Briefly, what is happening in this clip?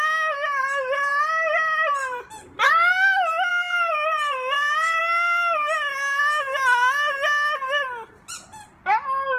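Siberian husky singing: long, wavering howl-like phrases that slide up and down in pitch, about five of them with short breaks in between.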